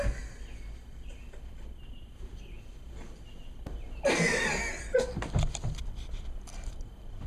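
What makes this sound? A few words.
pots and pans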